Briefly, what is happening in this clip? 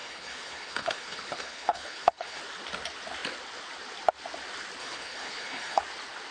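Steady rush of a flowing river.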